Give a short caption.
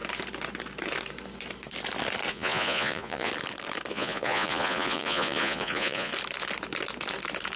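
A plastic candy wrapper crumpled and crinkled close to the microphone.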